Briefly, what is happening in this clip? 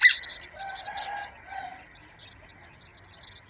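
Prairie dog giving shrill, scream-like calls.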